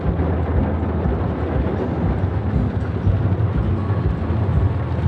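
Steady rumble and hiss inside a moving car driving on a wet road in torrential rain.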